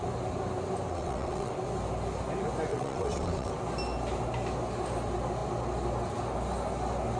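Store ambience: a steady low hum with indistinct murmuring voices. About halfway through, a single short beep comes from a handheld barcode scanner at the checkout.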